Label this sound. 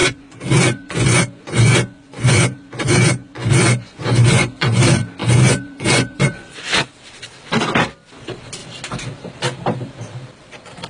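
metal file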